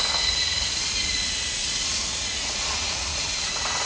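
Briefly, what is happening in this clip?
LEGO Mindstorms NXT servo motors and their gear trains whining as a line-following robot drives along, the pitch wavering up and down as the motors change speed to steer along the line.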